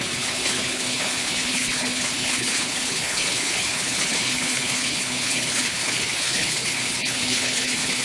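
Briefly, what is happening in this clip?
BSC-20 cylinder shot blaster running: its blast-wheel impeller motors hum steadily under a constant rushing hiss. The amp monitor reads about 18 amps, within the 18–21 amp range the panel gives for the right shot load.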